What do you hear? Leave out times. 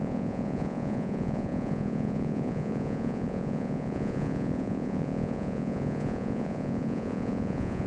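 Cessna 172 piston engine and propeller droning steadily in cruise, heard from inside the cabin.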